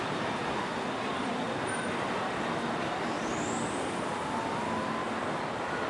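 Steady, even background din of a crowded mall atrium, with no talking from the stage.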